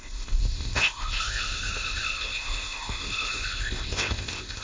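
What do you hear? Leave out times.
Steady high insect drone over scattered clicks and rustles of a fishing rod and spinning reel being handled.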